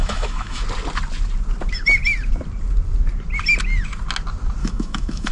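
American wigeon whistling: short clusters of two or three rising-and-falling whistled notes, about one and a half seconds in and again about three and a half seconds in. Wind noise and small clicks run underneath.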